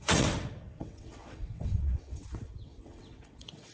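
A single sharp bang about a third of a second in, typical of the side-by-side's door being shut, ringing briefly; a few faint low thumps follow about two seconds in.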